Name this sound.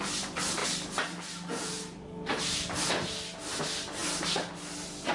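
scrubbing brush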